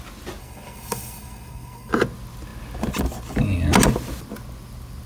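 Plastic resin tank of a Form 3 3D printer being pushed and settled into its seat on the printer: a few light knocks and clicks, the loudest clunk a little past three and a half seconds in.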